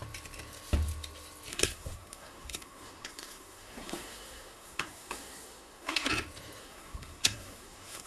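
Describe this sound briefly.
Small steel engine parts and tools clicking, clinking and tapping against an aluminium motorcycle-engine crankcase as they are handled and fitted by hand, in scattered irregular clicks and light knocks.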